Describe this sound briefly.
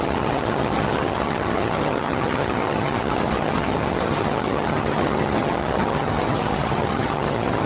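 Heavy rain falling steadily, a dense even patter of a downpour, with the rain drumming on an umbrella held overhead.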